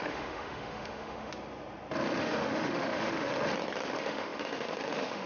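Fireworks fountains (gerbs) hissing with fine crackling as they throw fans of sparks. A louder fan of fountains flares up suddenly about one and a half seconds in, then the noise fades away toward the end.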